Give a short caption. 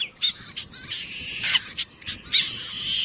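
Snipe calling: many short, harsh notes in quick succession, over and over.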